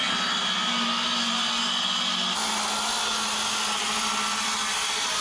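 Circular saw cutting lengthwise along a wooden form board, running steadily under load from just after the start and stopping at the end of the cut.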